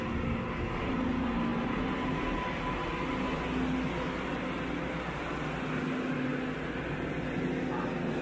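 MBTA Green Line Type 8 light-rail train pulling into an underground station and standing at the platform: a steady rumble and hum of the car's running gear and equipment, with a low held tone throughout.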